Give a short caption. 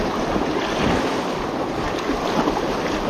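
Wind buffeting the microphone over the steady rush of a fast tidal current pouring over the rocks.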